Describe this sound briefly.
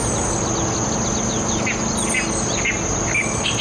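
Insects trilling steadily at a high pitch.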